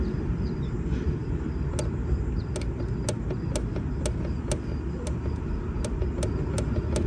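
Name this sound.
push button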